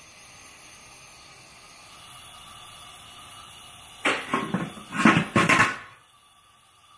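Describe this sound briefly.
Metal lid of an old fish steamer put onto the pot.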